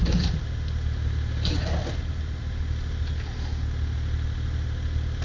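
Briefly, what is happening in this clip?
Kubota KX040-4 compact excavator's diesel engine running steadily under light hydraulic load as it lifts and swings a plastic septic tank.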